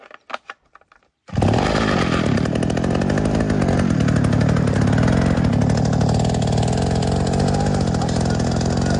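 A few light knocks, then about a second and a half in a petrol engine cuts in suddenly and runs steadily at a constant pitch.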